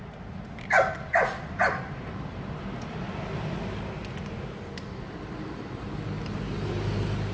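A dog barks three times in quick succession about a second in, over a cat chewing dry kibble with faint crunches. A low rumble swells near the end.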